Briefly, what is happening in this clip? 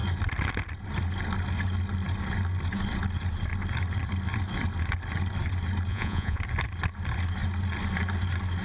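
Wind buffeting the microphone of an action camera mounted on a moving bicycle, a steady low rumble mixed with tyre and road noise.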